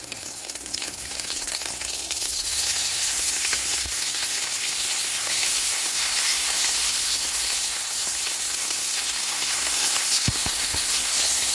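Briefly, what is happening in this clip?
Meat patties frying in oil in a nonstick frying pan.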